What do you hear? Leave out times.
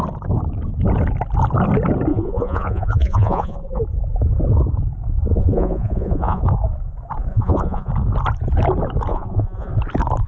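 Muffled, gurgling river water heard with the microphone submerged: a steady low rumble of current with scattered clicks and crackles of bubbles.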